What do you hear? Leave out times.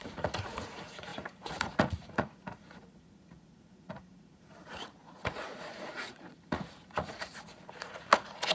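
Cardboard box being handled and opened: irregular scrapes, taps and rustles of cardboard, with tape pulled from a flap.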